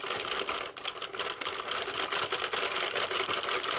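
Singer hand-crank circular knitting machine being cranked: its plastic needles and carriage rattle in a rapid, loud clatter of clicks, stopping abruptly at the end.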